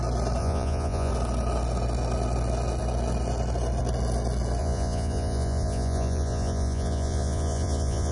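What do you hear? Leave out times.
Stick-welding arc crackling steadily as a root bead is run on a pipe joint, over the steady drone of an engine running.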